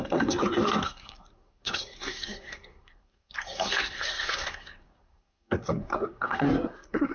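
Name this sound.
sink water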